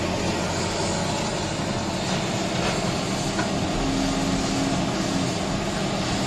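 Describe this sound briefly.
Heavy diesel engines of a Volvo EC950E mining excavator and an XCMG XDE150 haul truck running steadily, with a deep continuous hum, as the excavator swings, digs and swings its bucket back over the truck.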